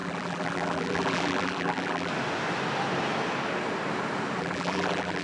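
Go-kart engines running on an indoor kart track: a steady engine drone whose pitch rises and falls as the karts accelerate and pass.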